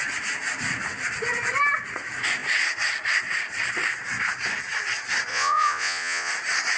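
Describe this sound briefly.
Sandpaper rubbed by hand back and forth over the painted sheet-metal of an old steel almirah in fast, continuous strokes, sanding down the old finish before repainting.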